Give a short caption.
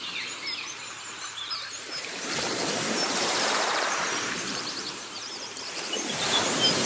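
Sea waves washing ashore.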